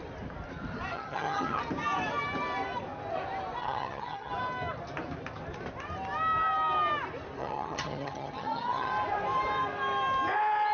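Spectators and sideline players shouting and cheering during a football play, many voices overlapping, with two long yells: one about halfway through and a louder one near the end as the play ends in a tackle.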